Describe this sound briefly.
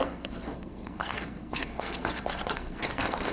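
A fork stirring beaten eggs into grated Parmesan cheese in a bowl.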